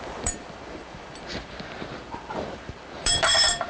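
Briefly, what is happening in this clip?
Egg mixture being poured from a plastic bowl into a glass baking dish.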